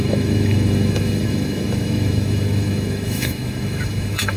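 A steady low hum, with a few faint ticks and one sharp click of a metal spoon against the plate near the end.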